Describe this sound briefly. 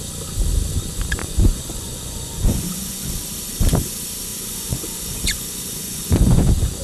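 Gas canister stove burner (APG integrated pot system) running with a steady hiss as it heats a litre of water, the hiss changing abruptly a few times where stretches are joined, with scattered short knocks.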